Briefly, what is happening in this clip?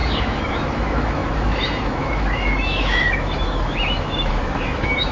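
Outdoor ambience: small birds chirping on and off over a steady low background rumble.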